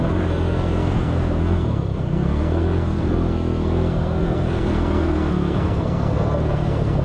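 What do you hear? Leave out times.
ATV engine running steadily while being ridden, its note shifting only a little.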